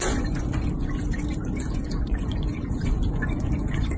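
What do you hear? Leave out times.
Electric pet water fountain running: water trickling and dripping from its top spout over a steady low hum.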